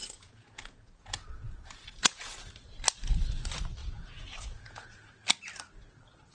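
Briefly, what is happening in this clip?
Pruning shears snipping small ficus twigs: a series of sharp, irregularly spaced clicks.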